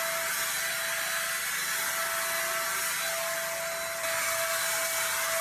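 Ingco SPG3508 450-watt electric HVLP spray gun running steadily while spraying paint: its motor blows a constant hiss of air and paint with a steady whine over it.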